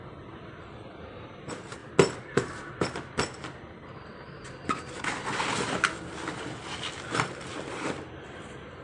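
A red fabric duffel bag being handled: a few sharp clicks and knocks about one and a half seconds in, then fabric rustling and scraping for about three seconds.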